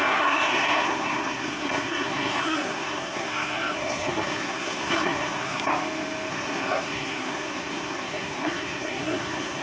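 Hitachi hydraulic excavator running steadily with an even whine, while its boom works among logs, with a few sharp knocks and clanks spread through. A brief, wavering high squeal near the start is the loudest part.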